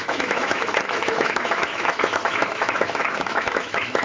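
Wedding guests applauding: many people clapping at once in a steady, sustained round.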